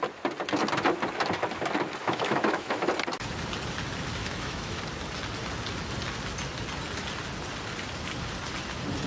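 Hailstones striking hard surfaces in a dense run of sharp hits. About three seconds in this gives way abruptly to the steady, even hiss of a downpour of hail and rain.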